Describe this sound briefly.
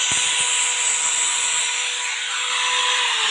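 Handheld electric angle grinder running free.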